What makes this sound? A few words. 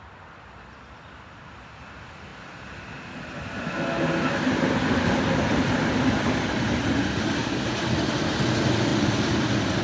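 freight train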